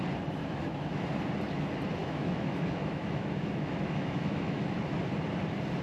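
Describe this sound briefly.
Volvo FH semi-truck cruising at road speed, heard from inside the cab: a steady engine drone with tyre and road noise.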